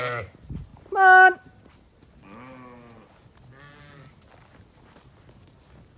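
Zwartbles ewes bleating: a call at the very start, a loud bleat about a second in, then two fainter bleats around the middle.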